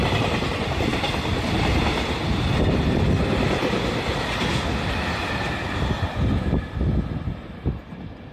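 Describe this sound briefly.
EF66 electric locomotive hauling a container freight train through a station.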